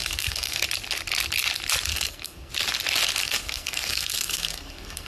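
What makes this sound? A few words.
plastic bag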